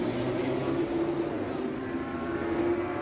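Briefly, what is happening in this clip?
Racing car engines at high revs, their pitch rising and falling over and over as the cars accelerate, shift and pass.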